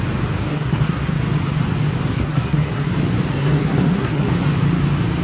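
A steady low mechanical hum, like an engine running, over a background hiss.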